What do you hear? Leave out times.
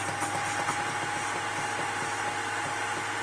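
Electric drill bit sharpener's motor running with a steady whine and hum, its grinding wheel hissing against a drill bit being rocked and rotated in the point-splitting port to split the point.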